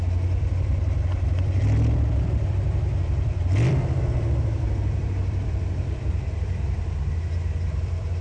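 Lifted GMC 4x4 pickup's engine running under load as the truck crawls uphill, with a short rev about three and a half seconds in. The engine cuts off near the end as the truck is parked and shut down.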